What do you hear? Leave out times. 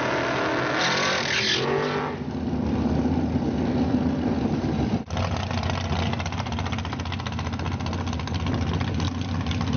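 Drag-race engines at full throttle in several short clips: a classic Ford Mustang drag car doing a tyre-smoking burnout.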